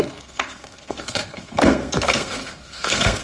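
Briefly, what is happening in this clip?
Packaging being handled while unboxing: plastic wrap crinkling, with cardboard and foam inserts rustling and knocking.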